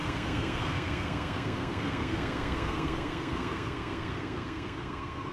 Hafen von Kloster, Insel Hiddensee, Germany - Windspiel am Hafen
Wind in den Masten und Rahen der Boote und in den nahegelegenen Büschen. Mono-Aufnahme mit Windschutz.
Vorpommern-Rügen, Mecklenburg-Vorpommern, Deutschland